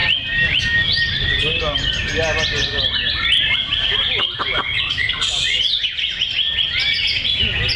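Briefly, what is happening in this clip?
White-rumped shamas (murai batu) singing in competition: a continuous, rapid stream of varied whistles, trills and chattering phrases, several caged birds overlapping, over a low background murmur.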